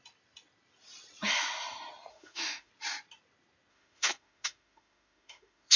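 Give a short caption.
A person's short breathy bursts of breath.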